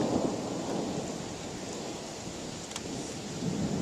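Thunder rumbling in a heavy thunderstorm. It is loudest right at the start, eases off through the middle, and swells again near the end, over a steady hiss of rain.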